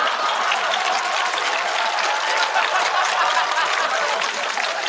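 Large studio audience applauding, a dense sustained clapping that slowly fades near the end.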